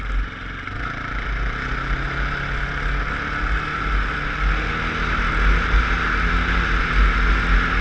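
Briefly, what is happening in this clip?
Off-road vehicle engine running while riding over sand, its pitch rising and falling with the throttle.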